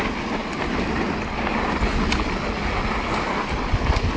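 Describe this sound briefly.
Mountain bike descending a dirt and rock singletrack at speed: knobby tyres rolling over the ground and the bike rattling over bumps.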